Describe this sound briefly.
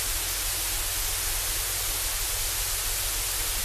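Loud, steady static hiss with a low hum underneath, unchanging throughout: noise on a livestream camera's audio feed.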